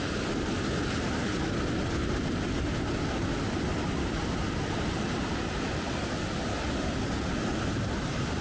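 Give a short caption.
Sea surf breaking and washing over shoreline rocks, a steady wash of water, with wind rumbling on the microphone.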